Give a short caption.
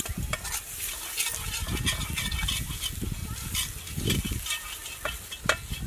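Onions and spices sizzling in hot oil in an iron kadai while ginger-garlic paste is stirred in, the metal spatula scraping and clicking against the pan.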